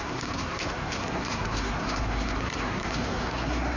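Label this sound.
lip balm tube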